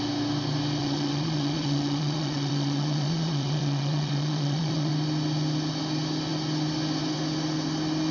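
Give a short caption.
Boeing 737 MAX 8's CFM LEAP-1B jet engines running at idle, a steady whine of several high tones over a loud rush.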